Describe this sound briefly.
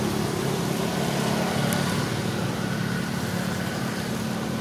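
A motor engine running steadily at a low pitch, slowly fading, over an even background hiss.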